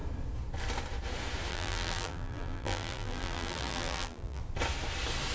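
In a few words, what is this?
paintbrush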